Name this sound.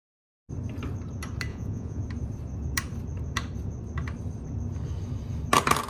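wrench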